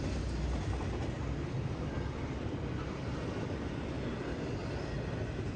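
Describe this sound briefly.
Double-stack intermodal freight train's container well cars rolling past, a steady noise of steel wheels on rail.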